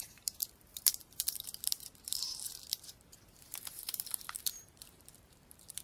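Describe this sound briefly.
Pinecone scales being scratched and rubbed.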